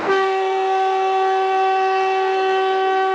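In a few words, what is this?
train horn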